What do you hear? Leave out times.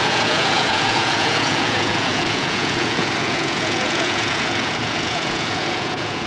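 Several go-kart engines running steadily as the karts drive around the track.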